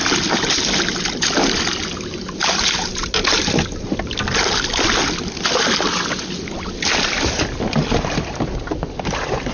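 Water splashing and sloshing in repeated surges as a hooked pike thrashes in a landing net held in the water beside an inflatable boat.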